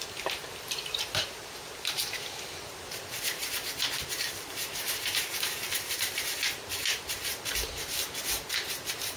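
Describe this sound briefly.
Metal tools and brake parts handled by hand: scattered clicks and clinks of metal on metal.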